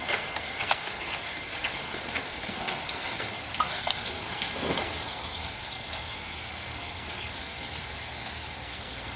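Hoofbeats of a horse moving over soft arena dirt.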